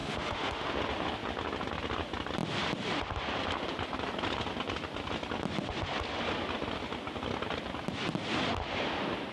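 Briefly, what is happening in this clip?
Aerial fireworks shells bursting into glittering white stars.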